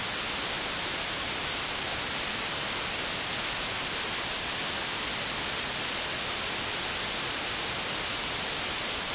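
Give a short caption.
Loud, steady static hiss, brightest in the high frequencies, from a corrupted stretch of the recording.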